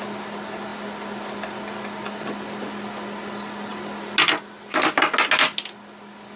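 A quick cluster of sharp clinks and clatters from small metal hand tools being picked up and set down on a workbench, about four seconds in. A steady low hum runs underneath.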